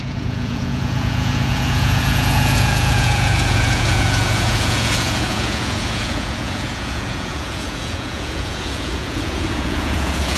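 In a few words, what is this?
freight train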